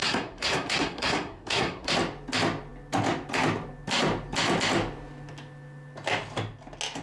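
Typewriter keys struck in a steady run, about three to four strikes a second. After a pause of about a second, a few more quick strikes come near the end.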